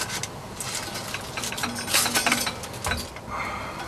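Steel brake disc rotor being handled and slid over the cable onto an electric bike hub motor: a few short, light metallic clinks and rustles of the paper tissue it is held in.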